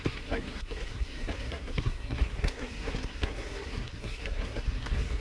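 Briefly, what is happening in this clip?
Mountain bike descending a rough, loose trail: a steady low wind rumble on the microphone, with tyres rolling over dirt and the bike rattling and clacking over rocks and roots.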